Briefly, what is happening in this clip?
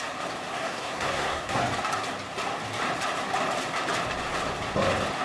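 Heavy rain and hail from a thunderstorm pounding down: a dense, steady hiss peppered with many small sharp hits.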